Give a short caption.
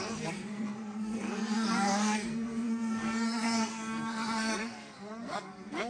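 Motocross bike engines racing past on the track, revving hard with the pitch climbing again and again as the rider shifts up through the gears, over a steadier engine tone underneath.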